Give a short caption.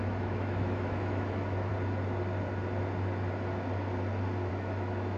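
Milk chiller's refrigeration unit running steadily while it is charged with refrigerant gas: an even mechanical hum with a strong low drone and a few steady higher tones.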